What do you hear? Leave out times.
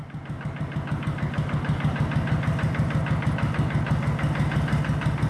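Lanz Bulldog crawler tractor's single-cylinder hot-bulb two-stroke engine running steadily at idle, with a rapid, even beat of firing strokes.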